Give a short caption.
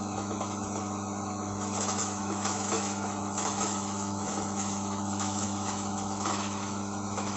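Hurom DA1000 slow juicer's electric motor humming steadily while its auger crushes celery.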